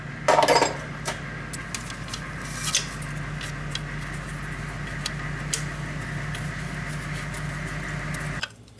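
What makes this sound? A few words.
wrench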